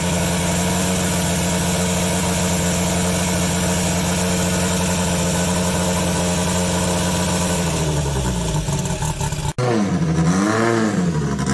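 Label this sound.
car engine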